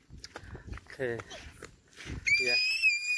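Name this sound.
child squeal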